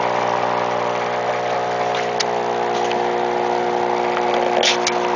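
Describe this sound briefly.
Small motor humming steadily, several pitches held together without change.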